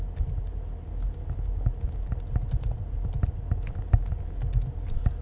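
Typing on a computer keyboard: a run of irregular keystroke clicks over a steady low hum.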